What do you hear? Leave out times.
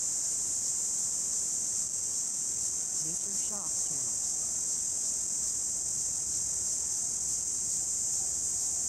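Orange cicada singing.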